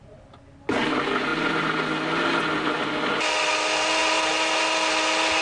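Small personal blender switching on about half a second in and grinding chunks of ginger and garlic in a little water. About two and a half seconds later its sound settles into a steady, even whine as the mix turns to a smooth paste.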